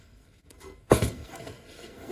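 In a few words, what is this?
tool box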